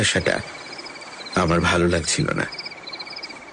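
Crickets chirping: a fast, even pulsing trill at one pitch that carries on between the lines of a radio drama. Two short stretches of a speaking voice lie over it, one at the start and one in the middle.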